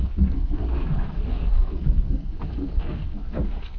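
Wind rumbling on the microphone and water slapping against the hull of a small boat drifting at sea, with a few light knocks.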